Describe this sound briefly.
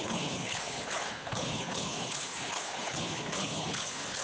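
Tinikling poles being struck on the wooden gym floor and knocked together by the seated pole holders, a steady, even rhythm of sharp knocks.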